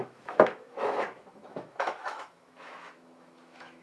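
A wooden tile-pouring frame being handled on a wire rack: a series of sharp wooden knocks and scrapes, several in quick succession, the loudest a little over half a second in.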